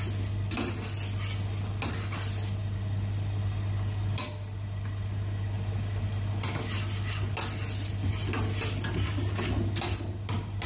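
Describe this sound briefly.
A metal utensil stirring a corn mixture in a stainless steel saucepan, with repeated clinks and scrapes against the pot's sides and bottom.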